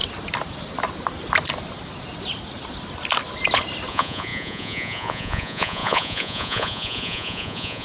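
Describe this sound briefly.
Young peregrine falcon bathing in a shallow tub of water.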